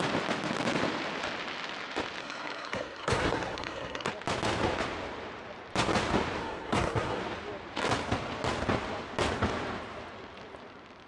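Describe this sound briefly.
Fireworks display.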